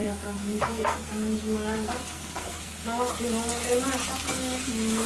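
A woman talking, in two stretches, over a steady sizzle of food frying in a pan.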